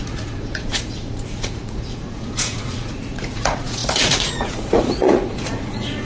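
Kittens playing: scattered light scrabbling, scuffing and clicking of claws and paws on a plastic crate and concrete, with a few louder knocks about three and a half to five seconds in.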